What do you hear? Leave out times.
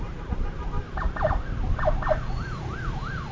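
Wind rushing over the microphone and a motorcycle engine running at road speed.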